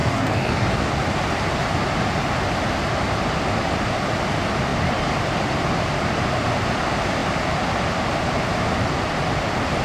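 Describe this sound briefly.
Niagara's Horseshoe Falls: a steady, unbroken rush of water going over the crest and churning in the rapids below, heavy in the low end.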